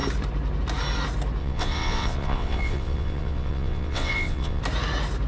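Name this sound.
vehicle engine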